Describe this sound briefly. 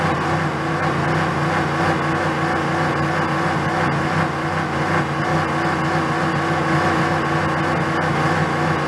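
Onboard sound of a Ligier JS P320 LMP3 car's Nissan V8 running at a steady, unchanging pitch while the car holds pit-lane speed.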